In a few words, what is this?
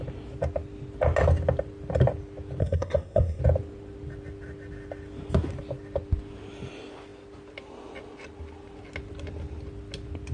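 tool parts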